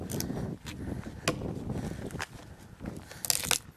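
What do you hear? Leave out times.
A heavy, wet log being levered with a pulp hook and rolled over dirt and gravel.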